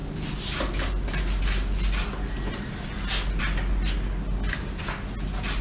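Irregular paper rustling with scattered soft clicks as a printed photograph is handled, over a steady low electrical hum.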